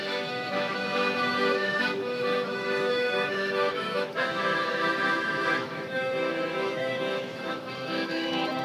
Rynek Kościuszki, Białystok, Poland - (126 BI) Accordeonist
Binaural recording of an accordionist playing.
Recorded with Soundman OKM on Sony PCM D100
województwo podlaskie, Polska